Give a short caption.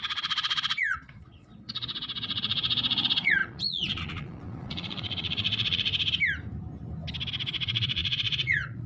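Common iora (cipoh) calling.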